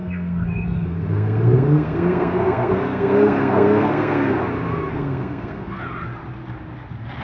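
Toyota FJ Cruiser's 4.0-litre V6 engine revving under load while climbing a dirt off-road track. The pitch climbs about one and a half seconds in and the sound is loudest through the middle, then eases off, with a sharp knock near the end.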